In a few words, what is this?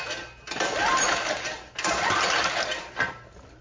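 pull starter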